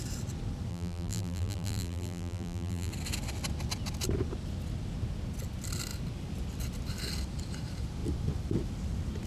Washington Park, South Doctor Martin Luther King Junior Drive, Chicago, IL, USA - Summer Walk 1
Recorded with Zoom H2. Recording of my interactive soundwalk.
Cook County, Illinois, United States of America, 18 June 2011, 13:15